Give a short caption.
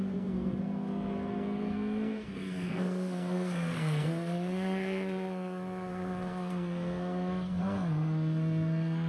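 Historic rally cars driven flat out on a gravel stage. The first car's engine revs hard, dropping in pitch a few times at gear changes and lifts as it goes past.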